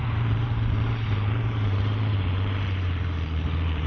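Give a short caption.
John Deere 4440 tractor's turbocharged six-cylinder diesel engine running hard and steady under load while pulling a mouldboard plough.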